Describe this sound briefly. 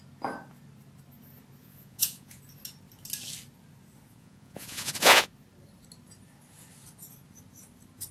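Large steel shears with brass handles being worked open and shut by hand: quiet scattered metal clicks and a few short blade swishes.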